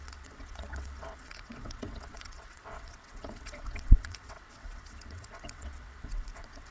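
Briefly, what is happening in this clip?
Water sounds of a spearfishing dive.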